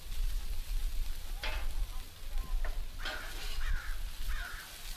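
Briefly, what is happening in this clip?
Metal spatula scraping and clacking on a Blackstone flat-top griddle's steel plate as ground-beef giniling is stirred and piled up, with the food sizzling steadily underneath.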